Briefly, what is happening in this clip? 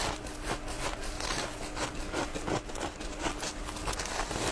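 Biting and chewing blocks of compressed shaved ice coated in matcha powder: a dense run of crisp crunches and crackles as the ice breaks between the teeth. A steady low hum runs underneath.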